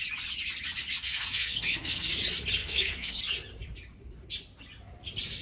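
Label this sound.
budgerigar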